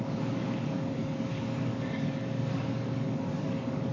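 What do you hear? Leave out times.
Scrap truck's heavy diesel engine running steadily under load as the truck pushes its scrap off into a scrap bucket, with a constant tone held over a broad noisy rumble.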